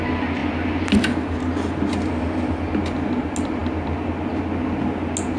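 A computer mouse clicking a few times, two quick clicks about half a second in and single ones later, over a steady low hum.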